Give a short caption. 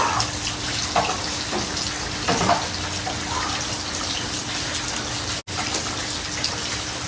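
Heavy rain falling on wet pavement and puddles: a steady hiss with scattered splashes of individual drops.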